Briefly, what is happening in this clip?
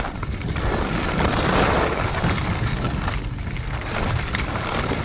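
Wind buffeting the microphone.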